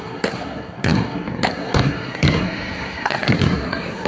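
Aerial fireworks bursting: about eight sharp bangs at irregular intervals, each followed by a short low rumble.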